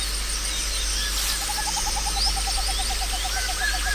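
Tropical forest ambience with scattered high bird chirps. From about a second in, a fast run of short, low hooting notes comes in, about nine a second, drifting slightly lower in pitch.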